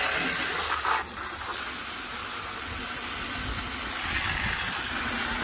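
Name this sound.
pressure washer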